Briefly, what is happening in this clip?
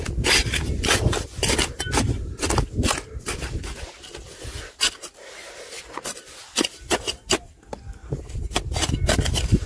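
Hand digging tool chipping and scraping at hard stone and soil.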